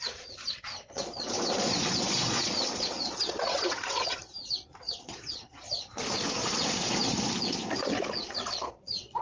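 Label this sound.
pouring water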